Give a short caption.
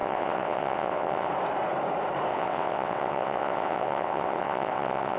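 Propane-fired melting furnace's burner running: a steady, even rushing hiss of the gas flame firing into the furnace.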